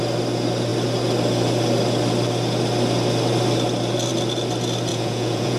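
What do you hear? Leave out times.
12-inch Craftsman (Atlas-built) metal lathe running on a slowed belt speed while a parting tool cuts off a piece in the chuck: a steady motor hum with cutting noise.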